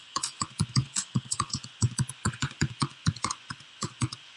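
Typing on a computer keyboard: a quick run of keystrokes, about five a second, that stops shortly before the end.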